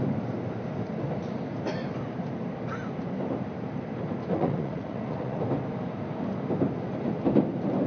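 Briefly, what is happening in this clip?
Running noise of a Tokaido Shinkansen N700 series train heard inside the passenger car: a steady rumble of wheels on rail.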